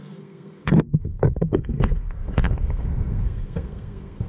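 Thick fishing leader line being pulled through a loop by hand: a sudden burst of rubbing and rustling about a second in, then a run of sharp knocks and low rumbling handling noise over the next two seconds that fades away.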